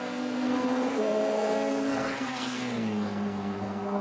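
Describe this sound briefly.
Peugeot 207 S2000 rally car's four-cylinder engine running hard, its pitch stepping up and down with gear changes and throttle. It is heard in several short passes, with abrupt jumps in sound between them.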